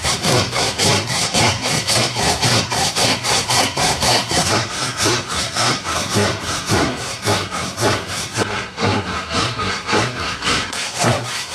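Tenon saw cutting through thick hard maple by hand, in quick, even back-and-forth strokes, several a second, stopping right at the end.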